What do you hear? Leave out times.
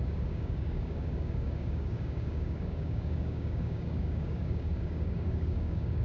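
Steady low road rumble inside a moving car's cabin at highway speed: engine and tyre noise with no sudden events.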